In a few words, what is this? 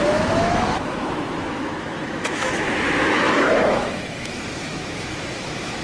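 siren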